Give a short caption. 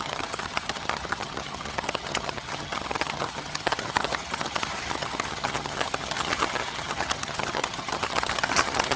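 Steady rain, its drops striking an umbrella canopy overhead as a dense stream of distinct little taps over a constant hiss.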